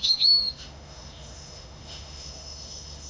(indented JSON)
{
  "title": "R. Joaquim Belchior, Maceira, Portugal - Early morning on a cold day.",
  "date": "2022-01-12 09:00:00",
  "description": "Tech: Tascam DR-40X + Clippy XLR EM272, Matched Stereo Pair",
  "latitude": "39.17",
  "longitude": "-9.34",
  "altitude": "13",
  "timezone": "Europe/Lisbon"
}